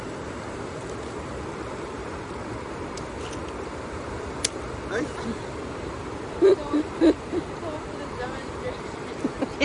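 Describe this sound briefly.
Steady rush of a fast river running over a shallow rapid.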